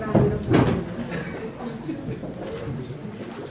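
Room noise of a meeting: a low murmur of voices with scattered clicks and knocks, after a brief moment of dead silence at the start.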